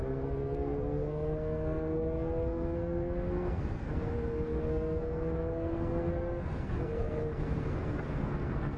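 Kawasaki Ninja 1000's inline-four engine under way, revs climbing steadily for about four seconds, then the pitch breaks at a gear change, holds, and breaks again at a second change about six and a half seconds in, over a steady rush of wind and road noise.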